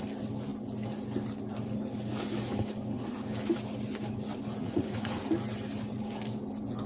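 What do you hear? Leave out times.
Spatula folding and scraping thick, wet batter with cherries in a stainless steel bowl: soft irregular squelching, over a steady low hum.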